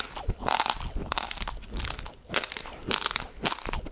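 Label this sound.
chewing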